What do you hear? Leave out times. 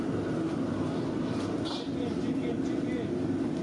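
Commercial gas wok range and its extraction hood running with a steady, loud rush of burner flame and fan noise.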